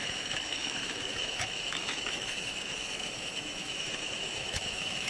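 Model railway locomotive carrying the camera running along the track: a steady motor and gear whine with a few sharp clicks as the wheels pass over rail joints and points.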